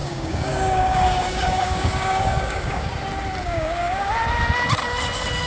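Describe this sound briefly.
Electric RC speedboat running flat out, its motor a steady high whine.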